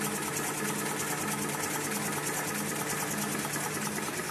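Full-embossing V-fold facial tissue folding machine running in production. It gives a steady hum with a fast, even clatter and a pulsing beat about twice a second.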